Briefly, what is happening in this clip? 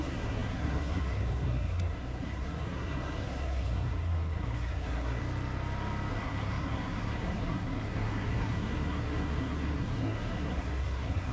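ODES 650 ATV engine running steadily at low speed, its pitch rising and falling a little with the throttle.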